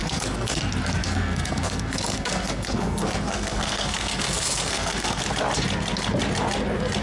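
Airsoft electric guns firing in rapid full-auto bursts, a fast clatter of clicks many times a second.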